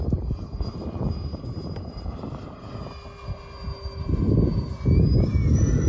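Electric ducted fans of a large RC Gulfstream G800 model jet whining as it flies over. The high whine dips and then climbs in pitch near the end, while a low rushing noise grows louder from about four seconds in.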